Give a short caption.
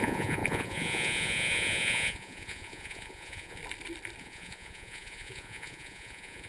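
Scuba diver breathing through a regulator underwater.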